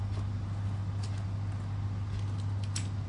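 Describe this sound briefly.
Hands handling a laptop and its plugged-in cable, with scattered clicks and short rustles.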